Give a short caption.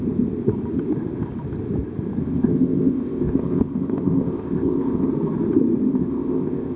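Muffled underwater noise heard through a camera's underwater housing: an uneven, low rushing and gurgling of water moving past the camera.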